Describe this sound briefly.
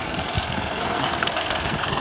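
John Deere 5405 CRDi tractor's three-cylinder diesel engine running steadily while the tractor climbs a dirt mound.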